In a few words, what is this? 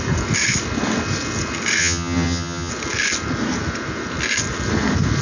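grain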